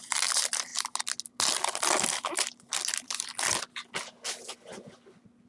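Foil wrapper of a baseball card pack crinkling and tearing as it is ripped open, in a run of irregular crackles that die away near the end.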